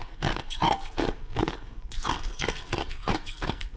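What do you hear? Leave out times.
Thin sheets of ice bitten and chewed close to the microphone.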